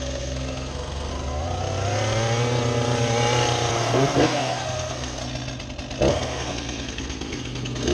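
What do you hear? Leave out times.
STIHL chainsaw running and cutting into a large pine log. Its engine revs up and down repeatedly.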